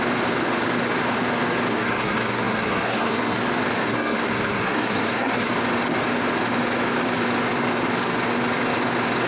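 Film projector running: a steady mechanical whir and hiss with a low hum, starting abruptly as it begins and holding even, with the film's blank leader giving no soundtrack yet.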